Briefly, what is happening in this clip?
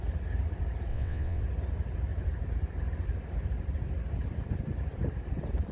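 GE Evolution-series diesel-electric locomotive, CSX 833, idling with a steady low rumble while it stands during a crew change.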